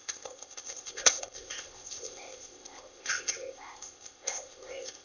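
White plastic tofu tub being handled on a cutting board: its film lid is peeled back and the tub is pressed, giving irregular plastic crinkling and clicks, with one sharp click about a second in.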